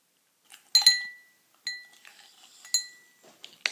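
Clear drinking glass clinked three times, about a second apart, each strike leaving a brief ringing tone. A short noise just before the end.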